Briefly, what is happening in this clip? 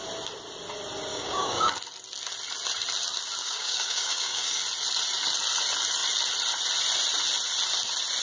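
Cashew nuts frying in ghee in a non-stick pan, stirred with a wooden spatula that clicks and scrapes against the pan.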